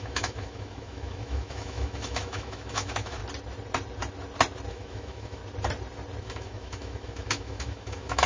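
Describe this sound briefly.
Scattered small clicks and taps of a screwdriver working screws out of a laptop's plastic case, with screws being set down, over a steady low hum.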